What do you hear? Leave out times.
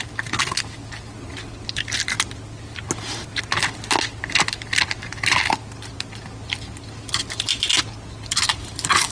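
A pit bull gnawing on a big beef bone: irregular sharp crunches and cracks of teeth on bone, coming in clusters with short pauses between.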